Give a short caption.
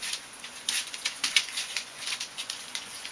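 Bichon Frisé puppies' claws and paws clicking and pattering irregularly on a hard floor as they scamper about.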